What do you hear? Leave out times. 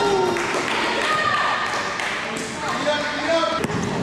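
Basketball game in a gym: a ball bouncing on the hardwood floor amid repeated knocks and thuds, with voices of players and onlookers calling out, echoing in the hall.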